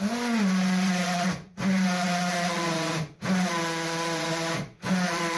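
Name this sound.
cordless drill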